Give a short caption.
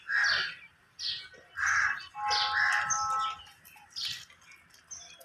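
Small birds chirping.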